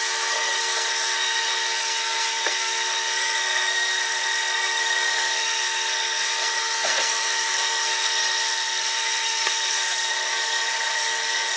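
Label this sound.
lathe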